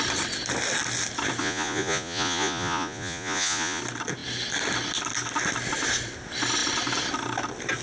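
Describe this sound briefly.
Fingers scratching and picking at the plastic shrink wrap on a DVD case.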